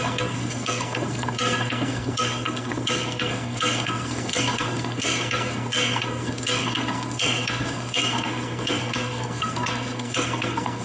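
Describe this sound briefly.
Monarch lathe carriage being cranked along its ways by hand, with the taper attachment moving the cross slide.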